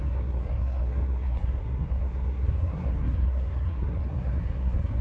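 Steady low rumble aboard a moving ferry boat, its engine mixed with wind noise.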